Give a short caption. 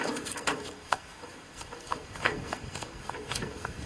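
Irregular metallic clicks and rattles as a freshly freed, lubricated part under the flywheel of a 15 HP Johnson outboard is worked back and forth by hand; the seized part is loosening up.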